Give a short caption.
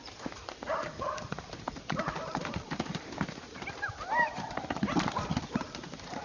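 Hoofbeats of a young mustang filly galloping on soft arena dirt, with several high whinnies that rise and fall in pitch.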